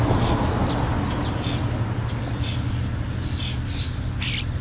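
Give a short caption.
Birds chirping at a ground feeding spot, with juvenile European starlings among them.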